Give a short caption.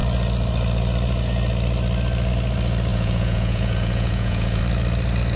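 Antique farm tractor engine running steadily at a constant speed, with no change in pitch.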